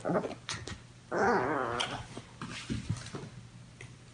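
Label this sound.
dog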